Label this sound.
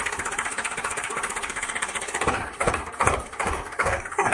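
tractor engine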